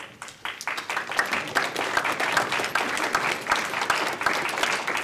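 Audience applauding: many hands clapping, starting suddenly and filling out over the first second into steady applause.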